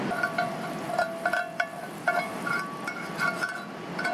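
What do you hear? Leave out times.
Steady rush of a stream.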